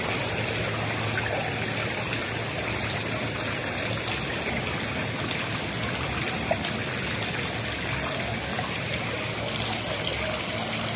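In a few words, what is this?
pond water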